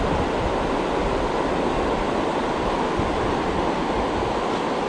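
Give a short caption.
A river's flowing water, a steady rushing.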